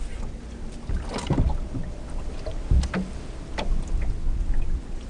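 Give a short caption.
Wind buffeting the microphone on a small fishing boat, an uneven low rumble, with water slapping against the hull and a few short knocks.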